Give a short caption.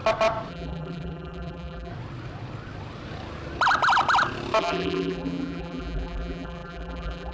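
Emergency sirens clearing a lane for an ambulance: a motorcycle escort siren sounding in short loud horn-like blasts and rising whoops.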